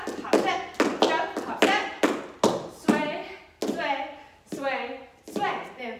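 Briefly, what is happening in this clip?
Tap shoes striking a studio floor in quick, rhythmic runs of taps as a tap step sequence is danced, with a woman's voice over them for much of the time.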